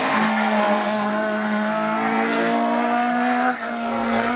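Sprint car's engine running hard at high revs with a loud, nearly steady note as the car drives the hill-climb course. The sound dips briefly about three seconds in, then carries on.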